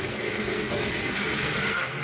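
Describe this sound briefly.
Band-saw pallet dismantling machine running steadily, its blade cutting through the nails that hold the pallet boards.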